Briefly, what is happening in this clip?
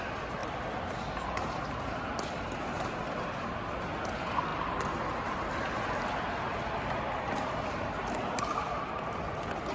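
Pickleball play in a large indoor hall: repeated sharp hits of paddles striking the plastic ball, over a steady wash of indistinct voices from around the hall.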